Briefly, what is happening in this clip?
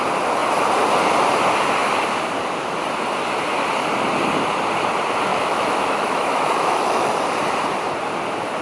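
Surf breaking and washing up a sandy beach: a steady rushing noise that shifts abruptly a couple of times.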